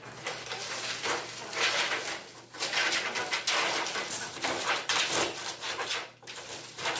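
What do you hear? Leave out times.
A feral dog struggling inside a wire dog crate as a leash is put on her.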